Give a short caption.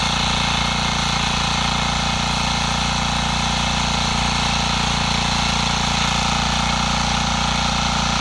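Husqvarna 545D walk-behind tiller engine running steadily while its rotary tines dig into hard, compacted red soil.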